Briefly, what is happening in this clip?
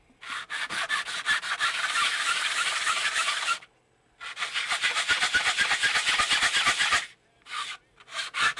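Plastic model wall pieces rubbed hard back and forth on a sheet of sandpaper laid flat, grinding material off. The sanding comes in several spells of rapid strokes with short pauses between them.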